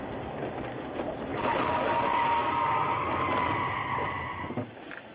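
Car tyres squealing in a skid on the highway for about three seconds, a wavering high squeal over road noise, starting about one and a half seconds in and cutting off just before five seconds in.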